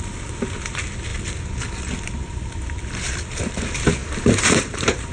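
Footsteps crunching through dry leaf litter and twigs over a steady low rumble, with a run of sharp, loud crackles in the last two seconds.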